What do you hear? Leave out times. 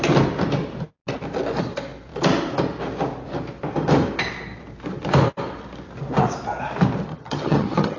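Irregular plastic clicks, knocks and rattles as a Porsche 991 tail light is pushed and wiggled against the body, trying to seat. It won't slide in properly because a mounting bolt was done up a little too tight.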